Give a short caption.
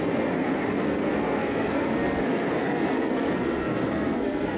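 Steel inverted roller coaster train running at speed along its track, heard on board from the front row: a loud, steady rush of track and wheel noise.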